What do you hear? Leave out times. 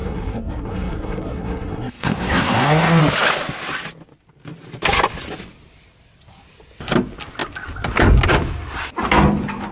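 Steady road and wind noise from a van driving on a highway.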